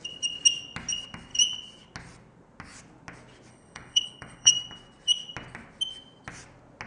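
Chalk writing on a chalkboard: a quick run of short strokes, many with a thin high squeak, then a sparser stretch of taps, then a second run of squeaking strokes.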